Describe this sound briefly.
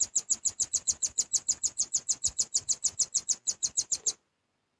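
Velvet-fronted nuthatch call used as a bird-trapping lure.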